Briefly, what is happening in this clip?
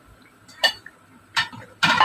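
Metal slotted spoon knocking and scraping against a non-stick frying pan in a string of separate short clatters as fried bread slices are lifted out of the oil.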